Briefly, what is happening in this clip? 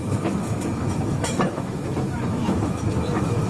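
Small narrow-gauge steam train running along the track, a continuous rumble with irregular clicks and rattles from the wheels and carriages.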